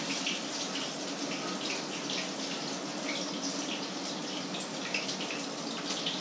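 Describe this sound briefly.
Patties frying in a pan of hot oil: a steady sizzle with many small crackles and spits, over a low steady hum.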